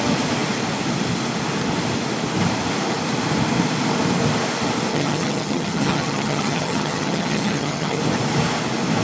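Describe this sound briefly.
Grand Geyser erupting: a steady rushing of hot water jetting up and splashing back down, with no pauses.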